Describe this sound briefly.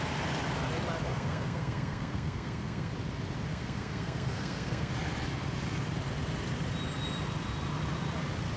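Steady low rumble of slow, congested motorcycle and car traffic heard from among the motorbikes, engines running at low speed without a break.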